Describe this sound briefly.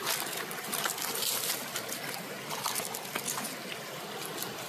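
Footsteps crunching over loose, rounded river stones, with irregular sharp clicks of stone knocking on stone over a faint steady hiss.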